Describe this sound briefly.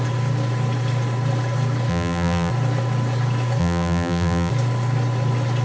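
KitchenAid top-load washing machine filling, water running steadily into the tub over the clothes. Under it, a steady low hum from the frequency converter that runs the American machine on Australian power.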